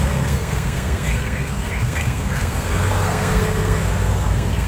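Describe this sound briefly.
Steady outdoor background noise with a few short, faint high chirps.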